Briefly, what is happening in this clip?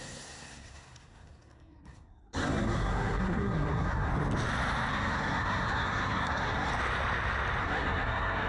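A faint whirring with gliding pitch.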